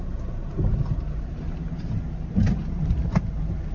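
Mitsubishi Xpander driving slowly in low gear, heard from the cabin: a steady low rumble with two sharp clunks from the front suspension about two and a half and three and a third seconds in. The mechanic traces the clunking to play in a front stabilizer (anti-roll bar) link.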